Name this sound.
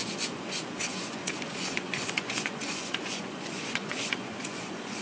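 paintbrush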